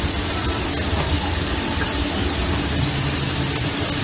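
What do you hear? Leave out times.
Oil sizzling steadily around the edges of a thin lentil-batter chilla frying on a hot tawa.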